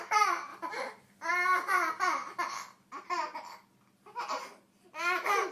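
Toddler laughing hard, high-pitched giggles and squeals coming in repeated bursts with short pauses between.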